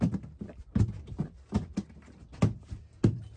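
A freshly caught fish flapping on the line and slapping against the boat deck: a run of about ten irregular thumps.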